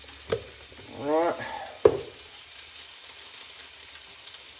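Minced pork stir-frying in a frying pan, sizzling steadily, with two sharp knocks about half a second and two seconds in.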